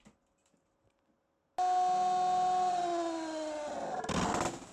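After a short quiet, a 24 V DC drill motor spinning a CD starts up with a loud whine whose pitch slowly falls. About four and a half seconds in it ends in a loud crashing burst: the motor is shorted to brake it, and the sudden stop shatters the CD inside the plastic box.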